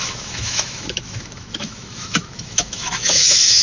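Inside a Honda car's cabin: a low steady rumble with scattered light clicks and knocks, and a brief hiss about three and a half seconds in.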